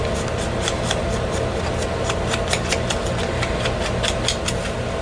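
Light, irregular clicks and scratches of a paper index card being handled and its edges worked over with a black marker pen, over a steady low hum.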